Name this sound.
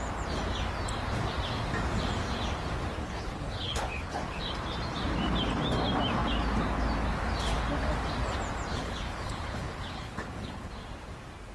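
forklift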